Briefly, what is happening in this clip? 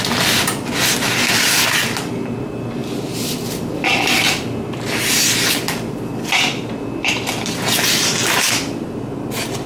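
Kitchen food-prep handling: scattered clicks and knocks of a knife and utensils on a plastic cutting board and countertop.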